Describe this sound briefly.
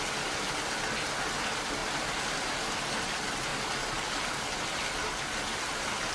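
Steady rain: a constant, even hiss of falling rain, with no single drops, thunder or other sounds standing out.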